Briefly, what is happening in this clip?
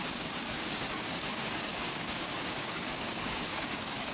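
Mountain stream running and splashing over rocks, a steady rush of water.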